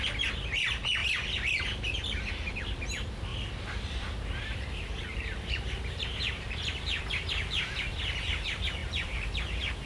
湖埔路, Lieyu Township - Birds singing
Birds singing, Traffic Sound, Dogs barking
Zoom H2n MS+XY